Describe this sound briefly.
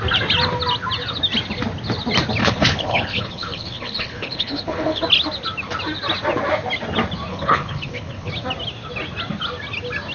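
Mother hen clucking to her chicks in short, repeated calls, with the chicks cheeping around her.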